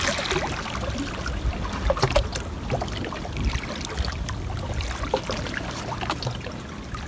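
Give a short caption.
Small waves lapping and splashing against the rocks of a breakwater.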